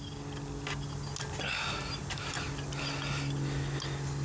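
Scattered light metallic clinks and clicks of a socket wrench and extension being worked against a stubborn spark plug that will not come out, over a steady low hum.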